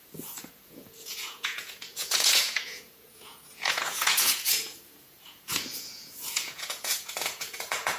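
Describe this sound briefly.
Glossy magazine pages being turned by hand.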